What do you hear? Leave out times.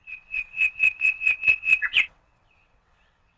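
Eagle calling.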